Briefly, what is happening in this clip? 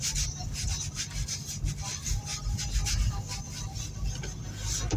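In-cabin noise of an Audi A4 B6 with the 1.9 TDI diesel, driving on a snow-covered road: a steady low rumble from engine and tyres.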